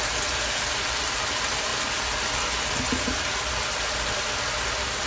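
Sauce sizzling and bubbling steadily in a hot wok.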